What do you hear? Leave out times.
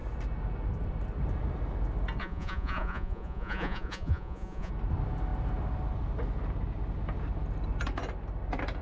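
Western Star truck's diesel engine running steadily at idle, with scattered sharp metal clinks and rattles from chains and hooks on the car-hauler trailer.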